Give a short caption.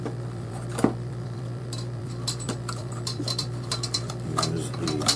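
Hard plastic parts of a JJRC H26 quadcopter's arm shell clicking and rattling as they are handled and pried apart.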